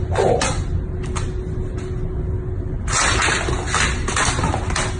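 A dog and a puppy play-fighting on a wooden floor: scuffling and the clicks of claws on the boards, with a busier flurry of scrabbling from about three seconds in.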